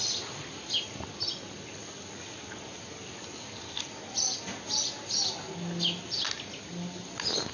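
Fine-toothed wooden nit comb scraping through hair close to the scalp in short, quick strokes, with a few sharp clicks in the second half.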